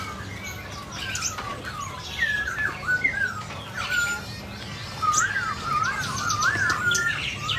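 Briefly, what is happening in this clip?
Many caged songbirds chirping and calling over one another.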